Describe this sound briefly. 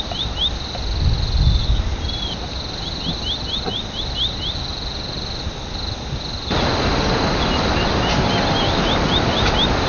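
Rural hillside ambience.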